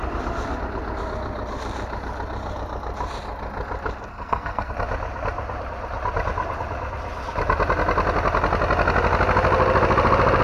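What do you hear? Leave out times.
T-25 tractor's two-cylinder air-cooled D-21 diesel running steadily under load while pulling a plow through the soil.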